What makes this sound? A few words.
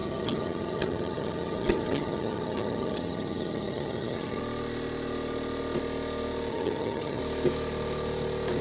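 clamp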